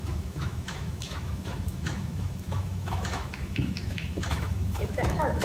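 Mule's hooves on soft arena dirt as she trots on the lunge line: a run of irregular, soft footfalls over a steady low rumble.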